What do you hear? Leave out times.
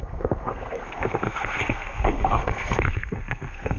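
Water churning and splashing right at a GoPro held by a swimmer, with many irregular knocks and thumps.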